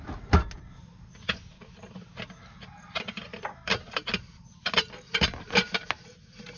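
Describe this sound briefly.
Clicks, knocks and rustles of gear being handled: a cloth bag and a kettle in a steel sink, over a low steady hum.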